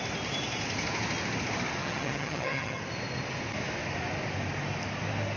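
City street traffic: a steady wash of vehicle noise, with a low engine hum that grows stronger near the end and a brief tone about halfway through.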